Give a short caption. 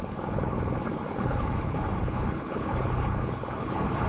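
Light airplane's engine and propeller running at low power, heard from inside the cabin during the landing rollout and taxi.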